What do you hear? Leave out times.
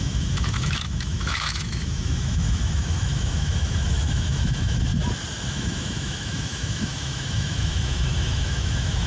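Wind buffeting the microphone, a steady low rumble.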